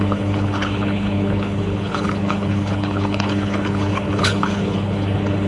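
Light crinkles and small clicks of a cardboard headlamp bulb box being handled and turned in the fingers, the sharpest click about four and a half seconds in, over a steady low hum.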